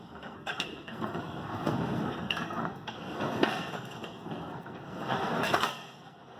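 Corrugated steel roll-up storage unit door being opened and rolled up, rattling, with the loudest stretch a little before the end.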